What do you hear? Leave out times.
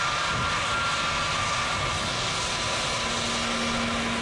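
Jet airliner engines.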